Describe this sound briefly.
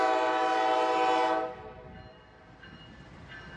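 Norfolk Southern freight locomotive's air horn sounding the grade-crossing signal: two long blasts, a short one.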